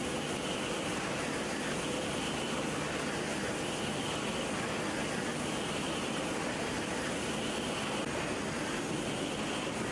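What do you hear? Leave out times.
Hanwei adult pants production line running at speed: a steady, dense mechanical drone of rollers and drives.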